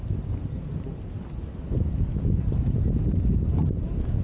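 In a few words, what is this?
wind noise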